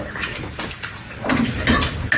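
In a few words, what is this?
cutlery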